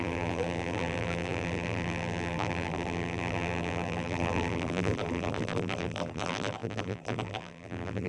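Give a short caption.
Backhoe loader's diesel engine running steadily at a constant pitch.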